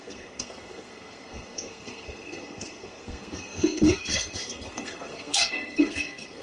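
Passenger train coaches passing close at speed: a steady rush of wheels on rail with irregular metallic clanks and clinks. The heaviest thuds come about three and a half seconds in, followed by a sharp metallic click and a smaller knock.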